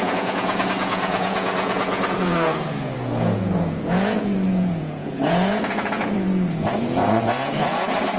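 Scion FR-S's flat-four boxer engine being revved in neutral, its pitch rising and falling in several blips before holding higher near the end.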